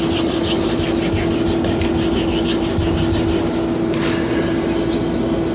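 Fingertips rubbing over the wet face of a Shapton 5K whetstone, a faint scratchy rubbing, followed by a couple of light ticks as the blade is picked up and set to the stone. A steady low hum runs underneath.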